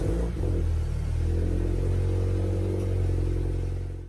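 Toyota GT86's 2.0-litre FA20 flat-four boxer engine starting cold, flaring briefly as it catches, then settling into a steady fast idle. It cuts off suddenly near the end.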